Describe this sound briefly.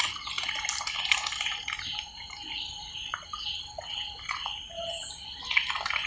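Ducks dabbling their bills in shallow muddy water: irregular small wet clicks, drips and splashes.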